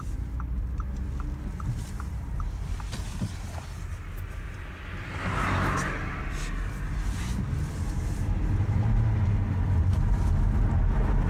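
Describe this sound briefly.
Inside a moving car.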